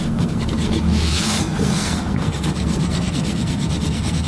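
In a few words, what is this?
pencil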